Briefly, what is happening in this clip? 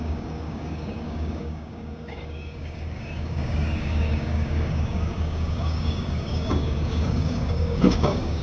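Diesel engines of Hyundai crawler excavators running steadily under load as they dig earth.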